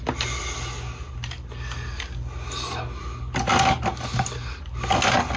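Plastic diamond-painting pens clicking and clacking against a resin pen holder and each other as they are set back into its slots, with a louder knock about three and a half seconds in.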